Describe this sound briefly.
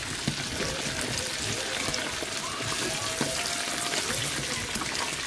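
Marinated snakehead fish frying in shallow oil in a wide aluminium pan: a steady sizzle, with scattered clinks from a spoon basting the fish.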